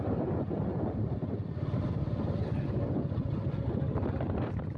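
Motorcycle engine running as it rides along, with wind rumbling on the microphone. Near the end the engine's beat turns into a fast, even pulse.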